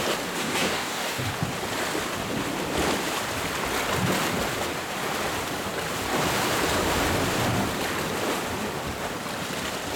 Soundscapes > Nature
Waves Splashing Against Stone Shore
Recorded with Zoom H6 XY-Microphone. Location: Agistri / Greece; places on a stone shore close to the waves splashing against the stones
island, water, shore